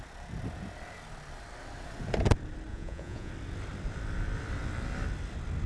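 Motorcycle engine and wind rumble heard from the moving bike, growing louder as it picks up speed, with the engine note rising. A single sharp knock, the loudest sound, about two and a half seconds in.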